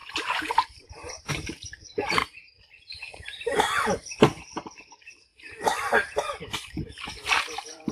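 Pond water splashing and sloshing in short, irregular bursts as live fish thrash in a seine net and are picked out into a plastic drum.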